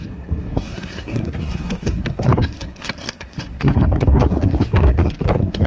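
Brooklyn Bustin' Sportster skateboard's wheels rolling over asphalt: a rough rumble with sharp knocks as the wheels cross cracks and seams, growing louder about four seconds in.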